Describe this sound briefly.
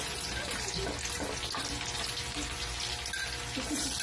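Chopped onion sizzling in hot oil in a steel wok, with the clicks and scrapes of a metal spatula stirring against the pan.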